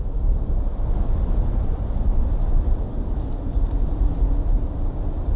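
Wind buffeting the nest camera's outdoor microphone: a loud, uneven low rumble with no distinct events.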